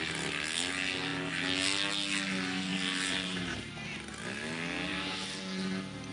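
Propeller-driven aerobatic airplane's engine running, its pitch sweeping down and back up as the throttle changes through the maneuvers, with the deepest dip about three and a half to four and a half seconds in.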